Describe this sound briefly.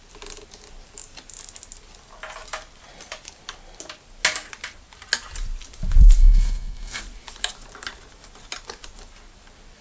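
Scattered small clicks, taps and rustles of hands working on motorcycle wiring.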